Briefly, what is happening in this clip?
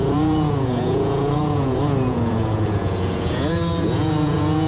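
Small pee-wee dirt bike engine revving up and down as the bike rides a rough trail.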